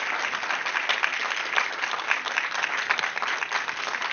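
Applause from a small roomful of people, many hands clapping steadily.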